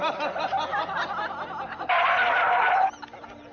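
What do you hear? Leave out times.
A person laughing, snickering in bursts.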